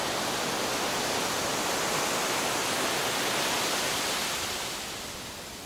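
Steady, even rushing of wind and surf on an open beach, fading down over the last second or two.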